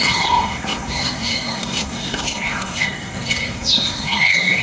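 Birds calling with short sliding whistles, the loudest near the end, over the repeated scrape and click of a knife blade shaving the skin off a raw yam.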